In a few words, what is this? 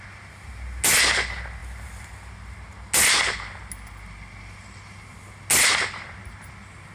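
rifle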